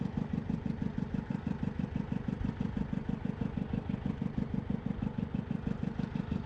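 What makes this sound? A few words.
boat engine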